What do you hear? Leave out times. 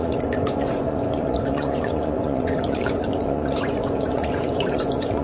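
Steady trickle of running water, with faint small scrapes and ticks from a metal nail pick working under a big toenail.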